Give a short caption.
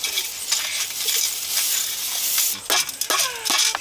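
Wood fire crackling under a coconut roasting in its husk.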